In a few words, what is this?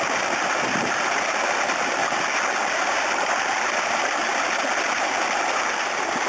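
water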